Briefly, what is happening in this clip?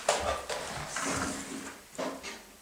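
Plastic toy guns being handled and set down in a row, giving scattered clicks and clacks as they knock against each other.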